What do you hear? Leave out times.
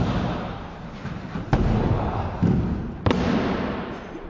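Inline skate wheels rolling hard over a concrete floor and a wooden ramp.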